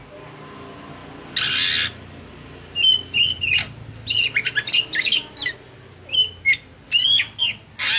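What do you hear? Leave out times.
A caged drongo singing: a fast, varied string of short whistled chirps and slurred notes, broken by sharp clicking calls.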